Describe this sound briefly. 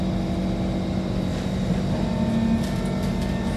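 Door-closing warning chime of a Kawasaki C151 metro train ending.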